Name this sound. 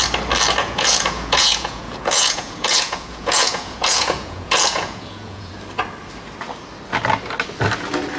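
ratchet wrench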